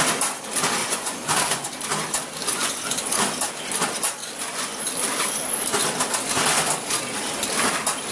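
Egg grading line running, eggs rolling on the roller conveyors and clicking and clattering against each other and the machine parts in a dense, irregular stream of light knocks.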